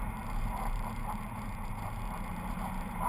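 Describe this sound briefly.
Polaris RZR 800 side-by-side's engine running under load on a downhill run, its pitch rising and falling as the throttle changes.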